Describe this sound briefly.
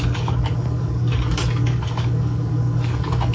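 Clicks of a computer keyboard, coming irregularly in small clusters, over a steady low hum.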